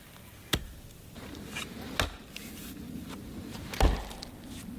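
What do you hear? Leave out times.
Hatchet chopping firewood.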